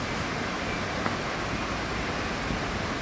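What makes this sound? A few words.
stream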